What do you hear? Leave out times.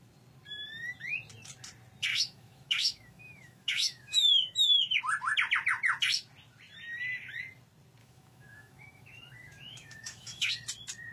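White-rumped shama (murai batu) singing in its cage: a varied run of loud whistles, fast trills and chirps in separate phrases.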